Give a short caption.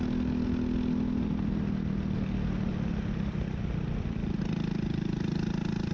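Briggs & Stratton LO206 four-stroke single-cylinder kart engine running hard at racing speed, heard onboard.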